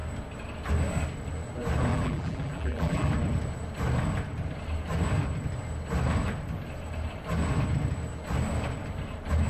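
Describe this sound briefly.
ABB IRB120 six-axis robot arm's servo motors running as it moves a paintbrush between the paint cups and the paper.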